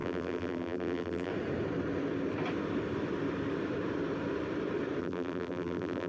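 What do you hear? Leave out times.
JCB 3DX backhoe loader's diesel engine running steadily under load while the backhoe arm digs soil, with a few faint knocks from the bucket and linkage.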